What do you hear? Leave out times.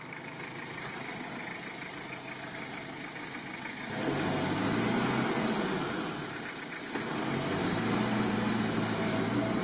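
Toyota 4x4's engine revving under load in several long pushes, its pitch rising and falling each time. The truck is crossed up with a rear wheel hanging in the air, and without a locking differential the wheels lose traction.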